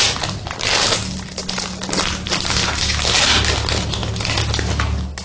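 Foil wrapper of a trading card pack crinkling in the hands as it is opened, a string of irregular rustles that stop shortly before the end.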